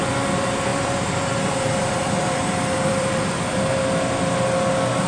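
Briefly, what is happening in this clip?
Spindle of a Makino a51nx horizontal machining center running with a steady whine.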